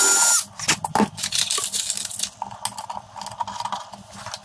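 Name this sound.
drill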